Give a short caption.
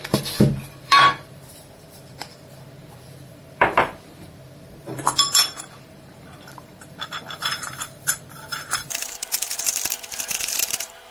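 Small brass hand bell handled while being polished with a cloth.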